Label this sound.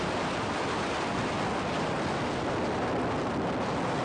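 car wind noise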